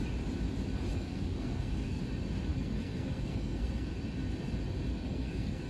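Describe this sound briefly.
Covered hopper cars of a freight train rolling past: a steady low rumble of steel wheels on rail, with a faint steady high whine above it.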